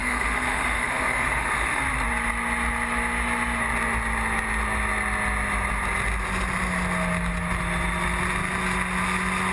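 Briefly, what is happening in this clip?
Motorcycle engine pulling at road speed, with heavy wind rush over the onboard microphone.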